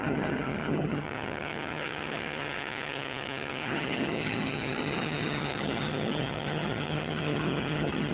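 A formation of JL-8 jet trainers flying past: a steady jet roar that swells about two seconds in and slowly fades, with a few low thumps near the start.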